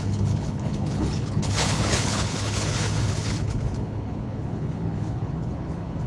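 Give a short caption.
Plastic bags rustling and crinkling in irregular bursts as takeaway food is unpacked by hand.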